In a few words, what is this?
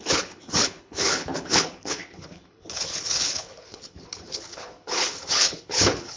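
scrub brush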